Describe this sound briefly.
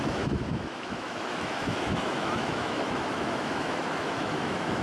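Sea surf breaking and washing up a sandy beach, a steady rushing that swells and eases.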